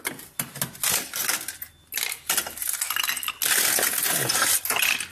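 A flat hand tool scraping, tapping and crunching at ice built up inside a refrigerator, with clicks and knocks on the plastic liner. The scraping is densest about three and a half seconds in. The ice has formed because the defrost drain hole has frozen shut.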